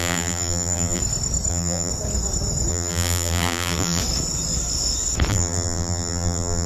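Insects in the grass singing one steady, high-pitched trill without a break, with a single sharp click about five seconds in.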